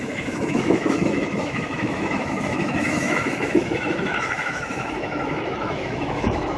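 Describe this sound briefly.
Passenger cars of a steam excursion train, Norfolk & Western 611's train, rolling along the rails below, a steady rumbling of wheels on track.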